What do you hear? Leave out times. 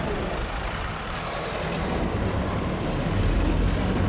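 Busy city street sound.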